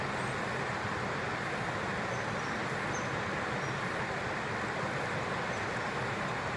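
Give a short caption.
Steady, even rushing of a flowing stream, with a few faint high chirps above it.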